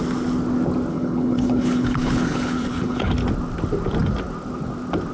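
Electric trolling motor humming steadily, with a few light knocks from the boat; the hum drops away about two-thirds of the way through.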